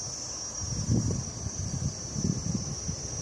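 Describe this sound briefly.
Wind buffeting the microphone in irregular gusts, over a steady high-pitched drone of insects.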